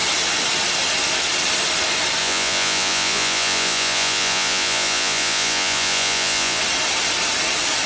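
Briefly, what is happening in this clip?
Steam locomotive letting off steam: a loud, steady hiss with no chuffing beat.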